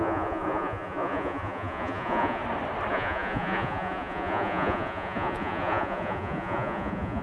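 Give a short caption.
McDonnell Douglas F/A-18 Hornet jets flying past, the steady jet noise carrying whining tones that fall slowly in pitch as the aircraft go by.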